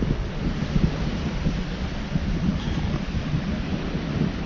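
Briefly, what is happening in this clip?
Wind buffeting the camera's microphone: a steady low rumble with hiss, uneven from moment to moment.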